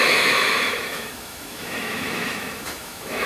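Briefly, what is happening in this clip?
Slow, audible breathing.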